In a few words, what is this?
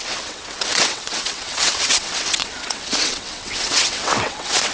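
footsteps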